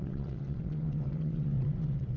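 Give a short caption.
Sailboat's inboard engine running with a steady low hum.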